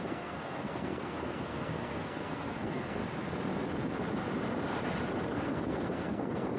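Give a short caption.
Strong wind buffeting the microphone of a moving vehicle.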